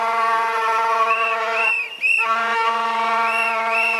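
Bagpipe playing a tune over a steady drone, with a short break in the sound about two seconds in.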